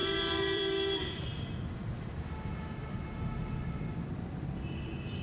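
A car horn gives one steady blast of about a second and a half, over the low rumble of road and engine noise heard inside a moving car. A fainter, higher-pitched horn toots briefly near the end.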